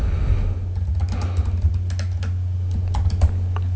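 Typing on a computer keyboard: a run of quick, irregular key clicks over a steady low hum.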